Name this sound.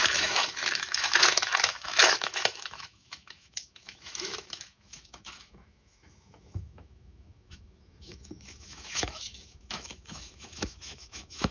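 booster pack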